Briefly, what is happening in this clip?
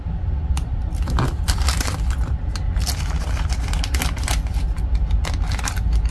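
Small plastic jewelry baggie crinkling and rustling as it is handled and opened.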